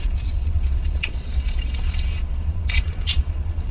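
Paper napkin rustling and scraping as it is rubbed over a face, in short irregular bursts. Under it runs the steady low hum of a car cabin.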